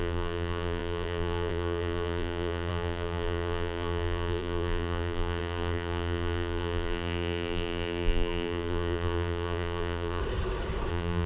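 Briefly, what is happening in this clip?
Steady riding noise from a bicycle on the move: a constant droning hum over low wind rumble on the action camera's microphone.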